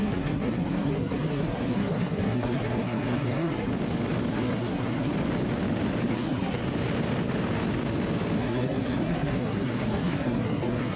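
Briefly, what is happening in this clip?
Honda CB1300SB's inline-four engine running at a steady cruising speed under heavy wind rush on the microphone.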